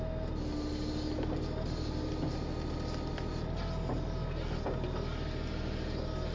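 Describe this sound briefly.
Kioti DK6010 tractor's diesel engine running steadily under backhoe work, with a hydraulic whine that comes and goes as the boom and bucket move.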